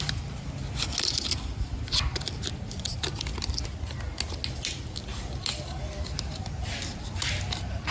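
Scattered small sharp clicks and taps of hard plastic toy parts being handled and pressed together, as a chrome bumper guard is fitted onto a toy car's black plastic chassis.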